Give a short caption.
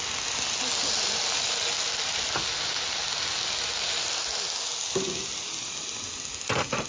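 Meat and vegetables sizzling in a frying pan on a portable gas stove.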